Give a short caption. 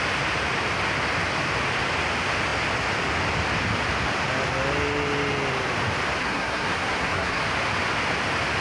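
Steady rush of water from a hydropower dam's open spillway gates, with the river running fast over rocks below.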